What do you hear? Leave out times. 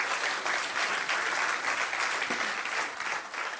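Audience applauding.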